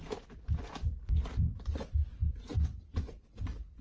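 Handling noise from a fabric sleeve brushing and bumping against the recording phone: a string of soft low thumps with short rustles, about two or three a second, dying away near the end.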